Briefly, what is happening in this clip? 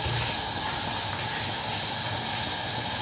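Water at a rolling boil in a stainless steel pot, a steady bubbling hiss.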